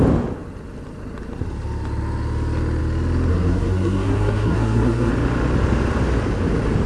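BMW R1200 R's air/oil-cooled boxer twin running at a steady, moderate pace. A rush of wind noise cuts off in the first half second, and the engine note comes up again about one and a half seconds in.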